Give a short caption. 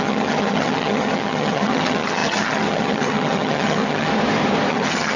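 Flat spatula spreading and scraping wet epoxy resin over a concrete floor.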